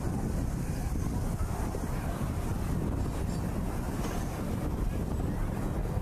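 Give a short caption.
Steady wind rushing over the microphone as a rider's rocket vehicle on a spinning rocket ride circles through the air at speed.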